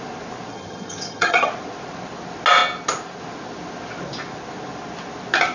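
A metal spoon clinking against a stainless steel mixing bowl as beaten egg is scooped out, four or five sharp clinks that each ring briefly, the loudest about two and a half seconds in.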